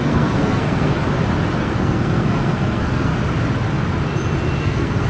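Steady street traffic: a continuous low rumble of motorbike, scooter and car engines passing on a busy road.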